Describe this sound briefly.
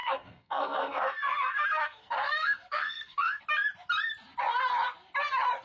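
High-pitched squeals and yelps from a dog and a small monkey wrestling.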